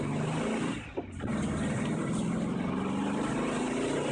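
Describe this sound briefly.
1973 Volkswagen Beetle's air-cooled flat-four engine accelerating under load.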